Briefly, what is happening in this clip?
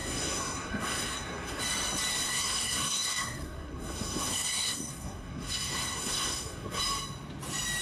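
GWR Class 800 bi-mode train moving slowly past the platform.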